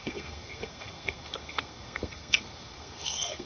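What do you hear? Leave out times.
A person biting into and chewing raw apple slices, giving faint, irregular crisp crunches and mouth clicks.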